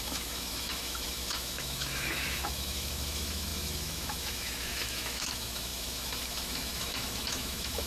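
A threading die cutting a short thread on the end of a lathe leadscrew as the chuck is turned, giving a few sharp, irregular clicks and ticks over a low steady hum.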